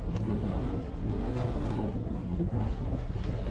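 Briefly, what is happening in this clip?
Wind buffeting the microphone: a steady, loud rumble with constant gusty crackle.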